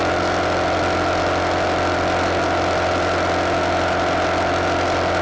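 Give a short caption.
RPS Hawk 250's single-cylinder four-stroke engine running at a steady, unchanging speed through its de-catted CRF230 exhaust, heard at the handlebars under a steady rush of wind.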